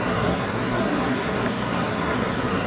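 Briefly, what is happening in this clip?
A vehicle engine idling steadily, most likely the flatbed tow truck's, with voices in the background.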